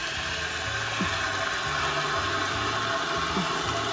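Irrigation water rushing steadily into a rice paddy after the flow has been opened up, an even hiss with a low hum underneath.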